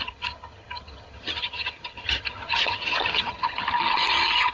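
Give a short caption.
Skis scraping over packed snow, mixed with irregular sharp clicks and rattles from a handheld camera pole.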